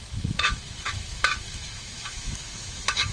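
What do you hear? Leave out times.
Diced vegetables and ground meat sizzling in a large shallow steel pan over a wood fire, with runs of sharp clicks and scrapes from a spatula stirring against the metal. The sizzle cuts off abruptly several times where the footage is edited.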